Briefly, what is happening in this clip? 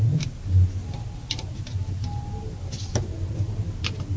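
Screwdriver working the small screws inside a Penn Affinity 8000 spinning reel's body.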